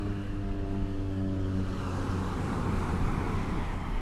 北濱公園, Hualien City - Sound of the waves
Sound of the waves, Binaural recordings, Zoom H4n+Rode NT4 + Soundman OKM II